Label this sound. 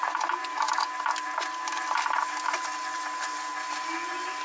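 handling noise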